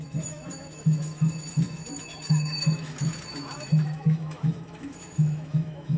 Soundscapes > Urban
Loud India (Baby don't cry)
Sound recorded in India where I explore the loudness produced by human activity, machines and environments in relation with society, religion and traditional culture.